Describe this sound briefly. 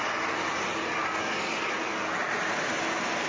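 Powerful 3500 turbo salon hair dryer running steadily on high: a constant rush of air with a steady motor hum underneath.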